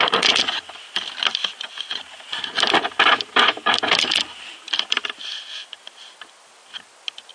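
Handling noise from a handheld camera being carried and set down: a dense run of clicks, knocks and rustles for about five seconds, then it goes nearly quiet.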